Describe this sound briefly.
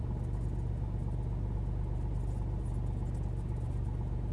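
Cessna T206H's turbocharged six-cylinder Lycoming engine running steadily while taxiing, heard inside the cockpit as an even, low hum.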